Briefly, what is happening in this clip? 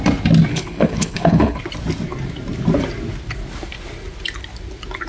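A person biting into and chewing fresh cherries close to the microphone.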